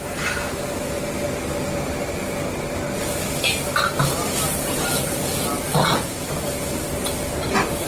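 A metal ladle clanking and scraping against a steel wok during stir-frying, a handful of sharp knocks with the loudest about six seconds in. Underneath runs the steady noise of the gas burner and kitchen, with a faint steady hum.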